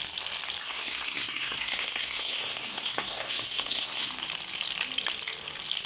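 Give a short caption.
Breaded chicken pieces deep-frying in hot oil: a steady, dense sizzle with many fine crackling pops.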